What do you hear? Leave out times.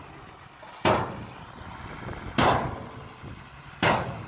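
A dump truck's metal tailgate banging against its raised bed as the truck drives forward over rough ground to shake out the last of the soil, its engine running underneath.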